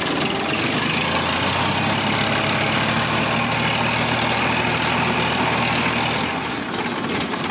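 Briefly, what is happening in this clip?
Sonalika DI 745 tractor's three-cylinder diesel engine running while the tractor drives.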